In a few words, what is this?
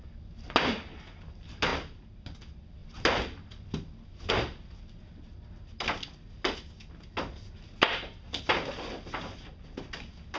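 knocks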